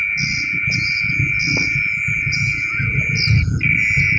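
Night insects calling. One steady, high-pitched trill breaks off for a moment about three and a half seconds in, under another insect calling in short pulses about twice a second.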